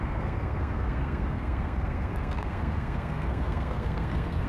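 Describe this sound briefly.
Fast-flowing flooded river rushing in a steady wash of water noise, with wind rumbling on the microphone.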